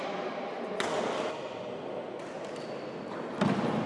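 Badminton rackets hitting a shuttlecock during a doubles rally, with one sharp hit about a second in and fainter hits later, over the steady background noise of an echoing sports hall. A louder, duller thud comes near the end.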